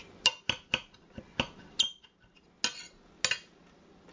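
A chef's knife chopping fresh herbs on a granite cutting board, the blade clacking sharply against the stone in about a dozen irregular strokes.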